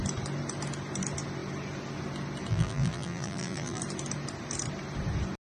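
Razer DeathAdder Essential gaming mouse's buttons clicking faintly a few times, with a soft knock about three seconds in.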